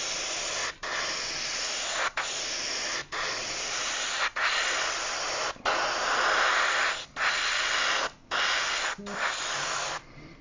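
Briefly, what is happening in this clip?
Gravity-feed airbrush spraying off-white paint: a steady hiss of air and paint, cut by many short stops as the trigger is let off and pressed again.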